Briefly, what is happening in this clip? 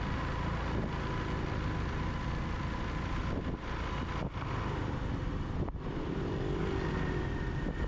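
Motorcycle engine running while riding along a road, with steady wind rumble on the camera microphone.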